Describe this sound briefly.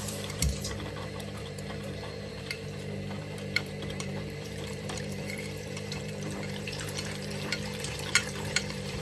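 Candy front-loading washing machine on its wash cycle: a steady motor hum as the drum turns and the laundry tumbles and sloshes in the wash water, with a few light clicks and knocks.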